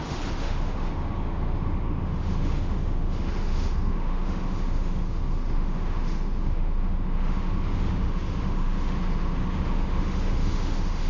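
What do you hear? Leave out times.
Truck's diesel engine running steadily at low revs, heard from inside the cab.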